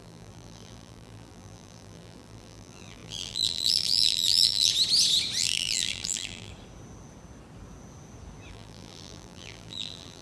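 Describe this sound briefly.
Wild birds chirping over faint outdoor background noise.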